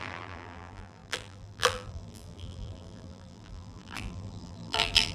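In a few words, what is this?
rifle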